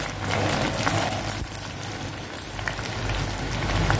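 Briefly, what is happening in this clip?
Battered green cashew pakoda deep-frying in a pan of hot oil: a steady, dense sizzling with fine crackles, as more pieces are dropped in.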